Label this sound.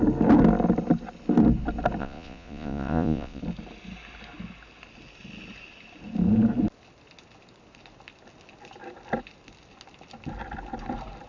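water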